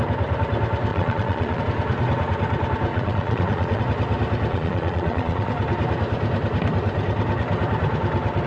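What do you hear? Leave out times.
Small wooden fishing boat's engine running steadily at an even speed.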